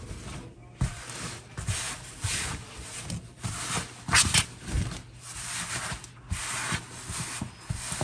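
Rayon twill fabric rustling and swishing as hands spread and smooth it, in short irregular bursts with a few sharper rubs, over a faint steady low hum.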